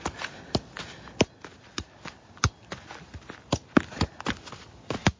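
A size-4 football kicked up again and again in a run of keepy-uppies: a quick, uneven series of sharp taps of foot on ball, about two to three a second.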